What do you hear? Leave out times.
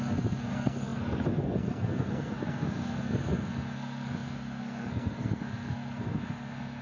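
John Deere 3140 tractor's six-cylinder diesel engine running under load while pulling a three-furrow plough, a steady drone.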